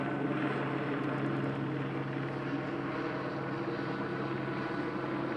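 A steady engine drone with a constant low hum and no breaks.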